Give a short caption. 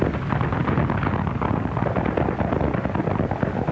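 Hooves of several horses galloping, a dense run of rapid clattering strokes, heard through the heavy hiss and crackle of a worn early-sound-film optical soundtrack.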